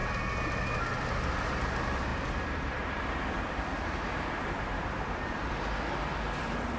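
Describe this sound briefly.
Steady city street traffic noise.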